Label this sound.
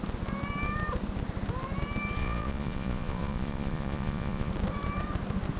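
cat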